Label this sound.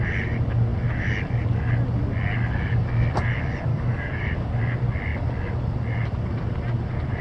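duck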